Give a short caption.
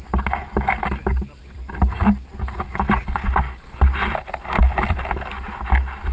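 Close handling noise of an action camera being adjusted and mounted: cloth rubbing over the housing with frequent knocks and thumps.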